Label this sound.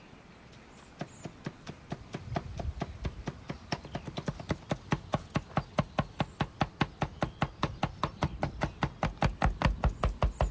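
cleaver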